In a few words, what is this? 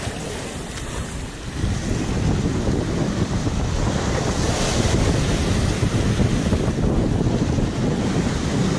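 wind and surf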